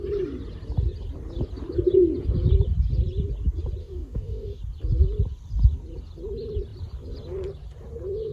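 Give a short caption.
Pigeons cooing over and over, with small birds chirping higher up and a low rumble underneath.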